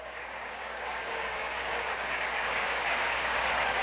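Congregation applauding, the clapping growing steadily louder.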